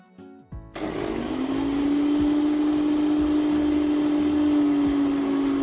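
Electric kitchen mixer grinder switched on about half a second in, dry-grinding roasted fennel and nigella seeds. Its motor rises in pitch as it spins up, then runs steadily, its pitch stepping up a little near the end.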